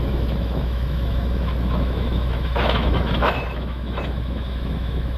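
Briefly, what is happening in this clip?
Truck-mounted borewell drilling rig running steadily with a low, continuous drone as it drills.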